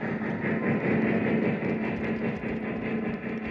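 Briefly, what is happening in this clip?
O-gauge model train running on three-rail track: the Lionel Vision Line Niagara steam locomotive and its passenger cars roll past with a steady rumble of wheels and motor.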